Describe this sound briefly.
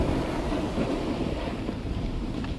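Wind rushing over a handheld action camera's microphone during a snowboard run.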